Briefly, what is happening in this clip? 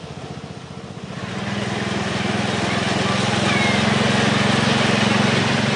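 Small engine of a ridable-scale diesel-outline locomotive running steadily as it hauls riders along the track.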